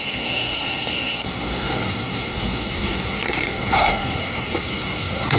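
Flowing stream water as a steady background, with a few light clicks midway. Near the end comes one sharp knock, the loudest sound, as the skewered roast chicken is set down on a wooden cutting board.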